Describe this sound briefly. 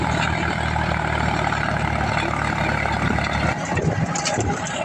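John Deere 5050D tractor's three-cylinder diesel engine running steadily under load while it drives a Mahindra Gyrovator rotary tiller, whose blades churn through dry soil.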